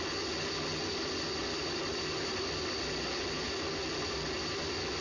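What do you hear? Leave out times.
Space Shuttle solid rocket booster burning during first-stage ascent, heard from a camera mounted on the booster itself: a loud, steady rocket roar with a thin, steady high-pitched tone over it.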